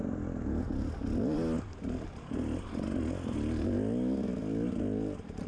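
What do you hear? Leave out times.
KTM 300 XC two-stroke dirt bike engine being ridden hard over rough ground, revving up and falling back again and again.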